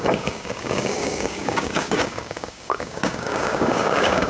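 Hands handling a model-railway kit's packaging and paper instruction sheet: soft paper rustling with scattered light clicks and a few sharper ticks.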